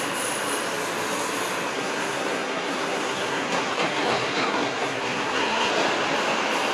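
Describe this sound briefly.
New York City subway M train running with a steady rumble.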